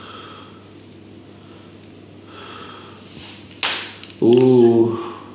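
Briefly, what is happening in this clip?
A man breathing softly and slowly.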